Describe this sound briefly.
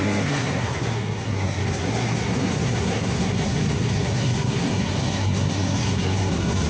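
Lincoln SA-200 welder's engine running steadily.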